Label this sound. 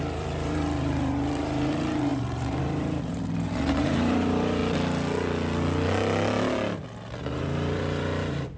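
race car engine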